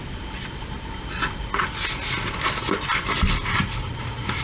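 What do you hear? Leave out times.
A cardboard box being handled: faint rubbing and a few soft thumps and taps as it is turned in the hands and laid on a cutting mat.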